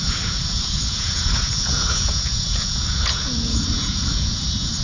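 Steady high-pitched chorus of insects such as crickets, with a low rumble underneath and a single short click a little over three seconds in.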